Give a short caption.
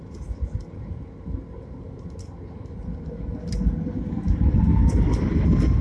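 Jet airliner's engines spooling up for the takeoff roll, heard inside the cabin.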